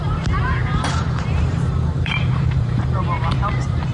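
Distant voices of players on a baseball field, with two sharp baseball impacts about two seconds apart, over a steady low hum.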